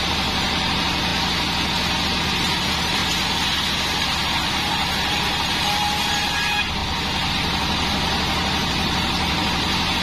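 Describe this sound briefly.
Bandsaw mill running with a steady, loud machine drone as it saws Bayur wood.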